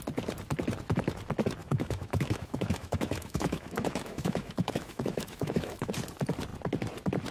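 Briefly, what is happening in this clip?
Horse hoofbeats.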